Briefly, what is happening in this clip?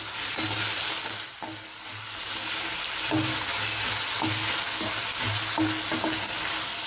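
Chopped onions and capsicum sizzling in hot oil in a stainless steel kadai as they are sautéed, stirred and scraped with a steel slotted spoon that clinks often against the pan.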